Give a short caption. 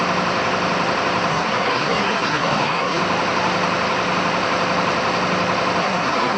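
An engine idling steadily, with a constant hum that does not change.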